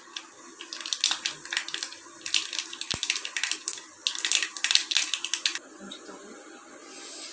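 Mustard seeds, dried red chilli and curry leaves crackling and spitting in hot oil, a tempering (tadka) being poured from the pan over peanut chutney. There is a low knock just before three seconds in. The crackling stops about five and a half seconds in, leaving a low steady hum.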